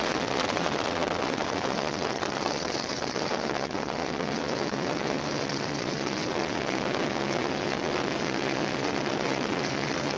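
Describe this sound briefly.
16-foot Glastron runabout's engine throttling up.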